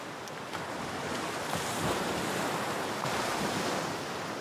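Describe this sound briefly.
Sea surf on a sandy beach: waves breaking and washing in.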